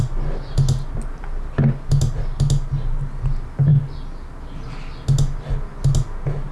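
Computer mouse clicking quietly: a handful of sharp clicks at irregular intervals, many in quick press-and-release pairs.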